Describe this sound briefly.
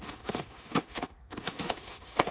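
A small cardboard box being opened by hand: irregular clicks, scrapes and paper rustling as the lid comes up and the packing sheet is handled.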